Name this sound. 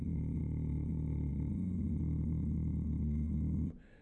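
singing voice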